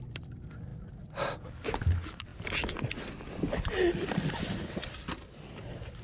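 Handling noise as a freshly caught bass is taken from a landing net on a carpeted boat deck: a run of knocks, clicks and rustles, with a heavy thump about two seconds in.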